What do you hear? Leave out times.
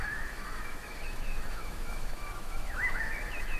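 Bush ambience: a steady low rumble with bird calls, two long level whistled notes and a few short chirps.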